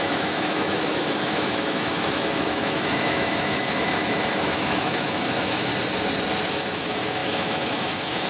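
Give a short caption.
Cast film extrusion line running: a steady mechanical whir with a thin, high, constant whine over it.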